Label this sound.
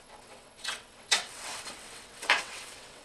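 air stapler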